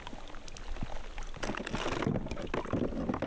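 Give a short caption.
Patter and drips of water with scattered knocks and clicks as a freshly caught palometa is handled over a plastic kayak.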